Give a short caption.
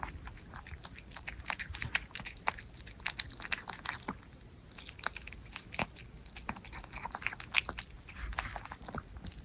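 A cat chewing soft flaked salmon and potato: faint, irregular chewing clicks that keep coming.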